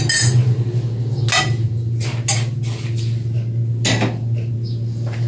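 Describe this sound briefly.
Metal spoon clinking against a saucepan and a ceramic mug, in about six sharp knocks.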